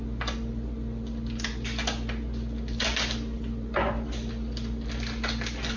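Scattered clicks, taps and crinkles of a plastic chorizo package being opened and handled at the counter, the sharpest about three and four seconds in, over a steady low hum.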